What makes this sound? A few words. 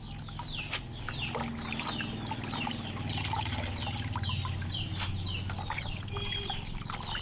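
water splashing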